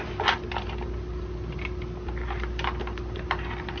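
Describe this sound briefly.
Cables being handled and plugged into a plastic projector: scattered small clicks and taps of plugs and connectors.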